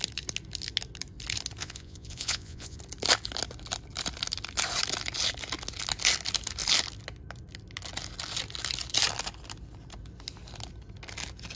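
Foil wrapper of a trading-card pack crinkling and tearing as it is pulled open by hand, in crisp crackles that are loudest in the first nine seconds and then quieter.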